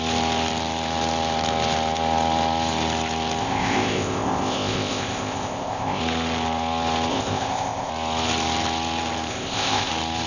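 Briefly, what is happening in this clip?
Backpack brush cutter's small petrol engine running steadily at high throttle as its cutting head mows long, overgrown grass, with only slight dips in speed.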